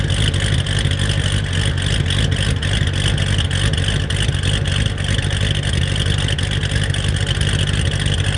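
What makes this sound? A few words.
car engine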